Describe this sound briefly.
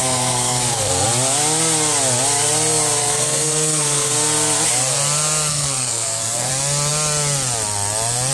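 Two-stroke chainsaw cutting through a fallen tree trunk, held at steady high revs.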